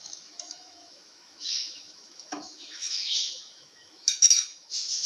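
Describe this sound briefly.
Steel ladle clinking against a nonstick pan and a glass dessert cup while scooping soaked gulab jamun and sugar syrup: a few sharp clinks.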